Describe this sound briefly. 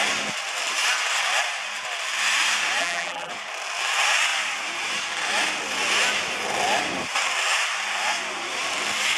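Several classic Yamaha two-stroke racing motorcycles running together, their throttles blipped over and over so the revs rise and fall in quick, overlapping bursts.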